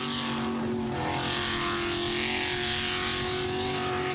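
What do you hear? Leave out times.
Loud engines of modified Ford mud trucks under hard throttle, the engine note changing several times as one truck gives way to the next.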